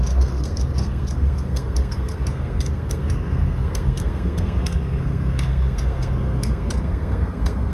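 Scissors snipping thin card along a curve: a run of small, irregular clicks a few times a second, over a faint low hum.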